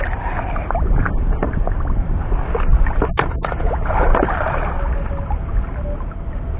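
Water sloshing and splashing as a long-handled perforated metal sand scoop digs into the lagoon bed in shallow water and is lifted out full of mud. Two sharp knocks come about three seconds in, over a low rumble.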